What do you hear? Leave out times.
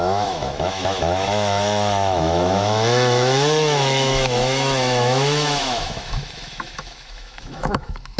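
Two-stroke enduro dirt bike engine revving hard in repeated rising and falling bursts as it struggles for grip up a steep, slippery woodland climb.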